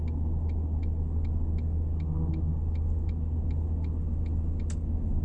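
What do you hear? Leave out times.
Steady road and engine noise inside a car cruising on a motorway.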